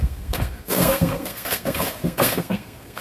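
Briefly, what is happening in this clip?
Rustling and crinkling of packaging as a gift item is pulled from a box and unwrapped by hand, in irregular scratchy bursts.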